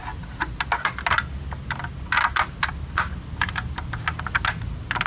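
Plastic Lego bricks clicking and knocking as they are handled and pressed into place, an irregular run of small sharp clicks with one louder click near the middle.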